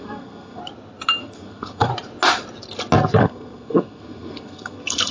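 Kitchen handling sounds: a handful of sharp clicks and knocks as a metal measuring spoon is tipped into a ceramic bowl and a soy sauce bottle is put down on the counter.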